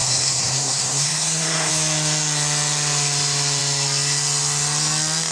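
Petrol cut-off saw with an abrasive disc cutting through a car's steel body. The engine runs at high speed under load over a steady hiss of the disc grinding the metal, and its pitch steps up slightly about a second in.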